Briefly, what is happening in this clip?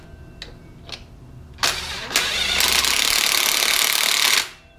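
Cordless power driver run in short bursts on the bolts of an LS engine's front pulley.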